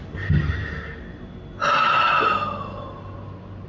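A man's breathy exhale, like a gasp or sigh, about two seconds in, fading over about a second. A soft thump comes just before it.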